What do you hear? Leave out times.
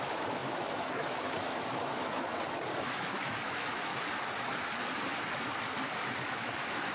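Rushing stream water pouring over rocks and small cascades, a loud, steady wash.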